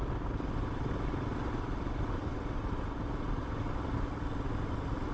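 Royal Enfield Himalayan's single-cylinder engine running steadily as the motorcycle is ridden at an even pace, over a constant low rumble of wind and road noise.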